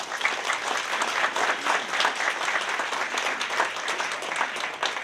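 Audience applauding: many hands clapping in a dense patter that starts suddenly and dies away near the end.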